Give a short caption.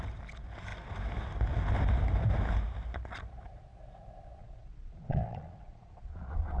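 Underwater sound of the camera moving through seaweed: water swishing and weed brushing and scraping against the housing.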